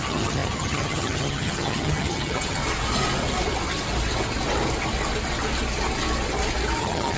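Water from a rock fountain trickling and splashing steadily into a koi pond.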